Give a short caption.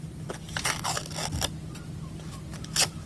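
A thin strip being torn off the edge of a printed craft snippet by hand: a few short, soft rips.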